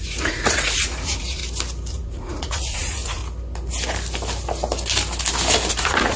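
Paper rustling and scraping as a large paper tag is handled in a journal pocket and a page is turned, with soft crinkles and clicks, busier near the end.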